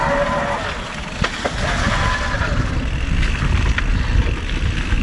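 Electric mountain bike riding over forest singletrack: wind rush on the microphone and tyres rolling over rough ground, with two sharp knocks a little under one and a half seconds in and a faint whine that comes and goes.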